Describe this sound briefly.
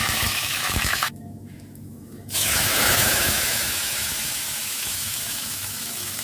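Hot-oil tempering of cumin seeds, curry leaves and dried red chillies sizzling loudly in the kadhi.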